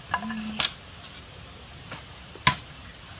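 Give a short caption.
Scattered light clicks and knocks, irregularly spaced.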